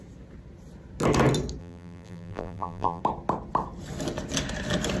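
Small handling noises from craft work at a table: a brief soft plop-like sound about a second in, then a quick run of about six light taps, each with a short ring, followed by faint rustling.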